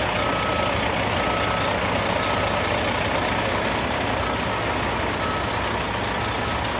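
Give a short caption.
Dump truck's diesel engine running steadily while its backup alarm beeps at a regular pace, the warning that the truck is reversing.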